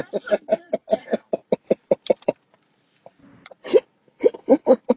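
A person laughing: a quick run of short, evenly spaced ha-ha syllables, then after a pause of about a second, a few more.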